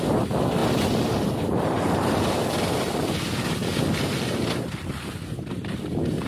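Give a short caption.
Wind rushing and buffeting over the microphone of a skier's body-worn camera during a fast downhill run, mixed with the hiss of skis sliding on snow.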